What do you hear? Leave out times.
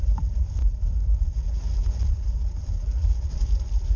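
Steady, buffeting low rumble on a bike-mounted action camera while a road bike climbs a snow-covered forest road: wind on the microphone and the tyres rolling over the rough surface.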